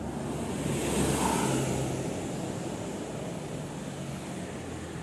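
Large tour coach driving past close by: engine and tyre noise swell about half a second in, then slowly fade as other traffic follows.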